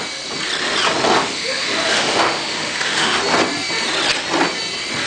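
Cordless drill boring holes into a wooden board, its motor whine dipping again and again as the bit bites.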